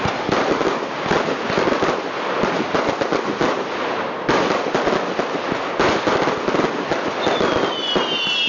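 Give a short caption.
Professional fireworks display in a loud, continuous barrage: shells bursting in quick succession over dense crackling.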